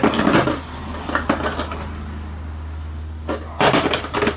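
Snap-on screwdrivers clicking and knocking against their moulded plastic storage tray as they are lifted out and set back in. A quick cluster of knocks comes at the start, a few lighter taps in the middle, and another cluster near the end.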